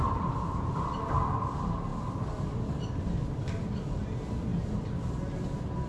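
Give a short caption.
Racquetball play on an enclosed court under a steady low rumble.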